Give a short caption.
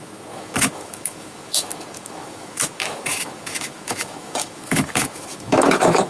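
Ratcheting crimping pliers clicking as a small wire terminal is crimped onto a capacitor lead.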